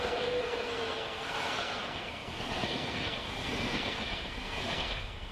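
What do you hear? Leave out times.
PKP Intercity EP07 electric locomotive and its passenger coaches passing close at speed: a rush of wheel-on-rail noise.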